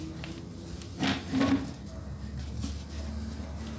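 A hand wipes and scrapes softened paint and paint remover off a BMX handlebar. Two short, loud scrapes come in quick succession a little over a second in.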